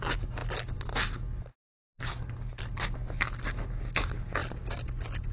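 Paper being torn by hand in little tears along the straight edge of an envelope tear template: a quick run of short, crisp rips, several a second, broken by a half-second gap about a third of the way in.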